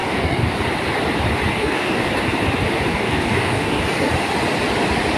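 Sea surf washing up on a sandy beach, a steady hiss of small waves.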